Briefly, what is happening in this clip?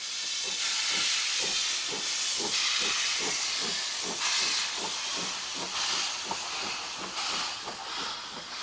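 Steam locomotive 140 C 27 pulling away with its train. There is a steady hiss of escaping steam, with chuffing exhaust beats that come faster as it gathers speed. The train is loudest as the locomotive and coaches pass close by.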